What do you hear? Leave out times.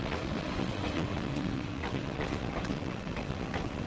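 Double-deck Omneo Premium electric train running along the station tracks: a steady rumble with wheels clicking over rail joints and a faint whine that slowly rises in pitch.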